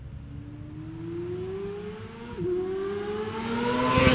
Scarborough, UK - motorcycle road racing 2017 ... lightweights ...
Ultra lightweight practice ... 125 ... 250 ... 400 ... two strokes / four strokes ... Bob Smith Spring Cup ... Olivers Mount ... Scarborough ... open lavalier mics clipped to sandwich box ...
22 April 2017, 10:49